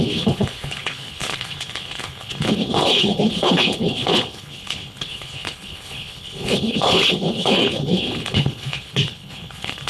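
Chili peppers stir-frying in an iron wok: a metal spatula scrapes and clinks against the wok in repeated strokes over the frying, the strokes coming in pairs every few seconds.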